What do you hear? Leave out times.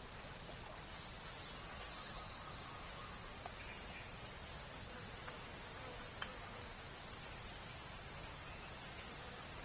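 A steady, high-pitched chorus of insects shrilling without a break.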